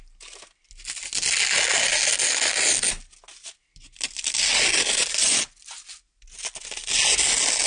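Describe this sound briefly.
Velcro hook-and-loop circles being peeled off a Velcro board one after another, each peel a crisp rasping tear.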